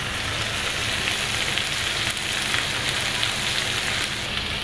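Lobster pieces frying in butter in a frying pan, giving a steady sizzle with fine crackling as they brown.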